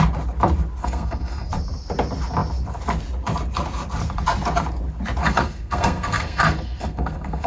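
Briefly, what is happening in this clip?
Scattered irregular clicks, taps and rustles as plastic-sheathed electrical cable is bent by hand and fed into a plastic double-gang switch box.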